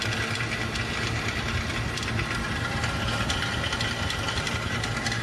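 Hermetic refrigeration compressor of a walk-in cooler condensing unit running with a steady hum and a constant irregular knocking rattle, like rocks bouncing around inside it. This is the sound of a compressor failing internally, bad enough to need replacing.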